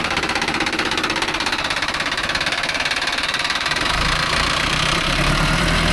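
Diesel tractor engine running with a fast, even knock of its firing strokes. About four seconds in, a deeper, steadier rumble comes in and holds.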